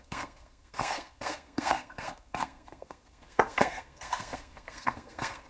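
A metal spoon scraping and knocking in a cooking pot of tomato salsa with diced raw carrot and potato, in short, uneven strokes two or three a second, with a brief pause midway.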